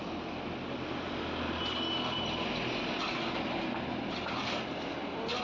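A steady engine drone, with a few short scrapes of a shovel and metal pans on wet concrete.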